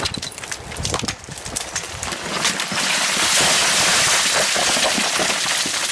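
Rockfall: stones and boulders breaking off a cliff and crashing onto a road, a crackling clatter of many impacts that grows louder and denser about halfway through.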